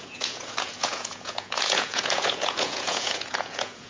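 Clear plastic tackle packet crinkling as it is handled, in irregular crackles that are busiest about halfway through and die away near the end.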